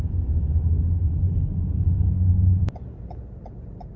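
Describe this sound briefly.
Road noise inside a moving car.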